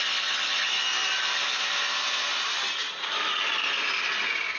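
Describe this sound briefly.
A power tool running steadily with a loud, hissing whir.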